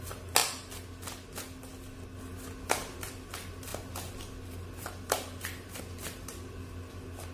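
Tarot deck being shuffled by hand: a run of irregular card slaps and flicks, three of them louder than the rest, over a low steady hum.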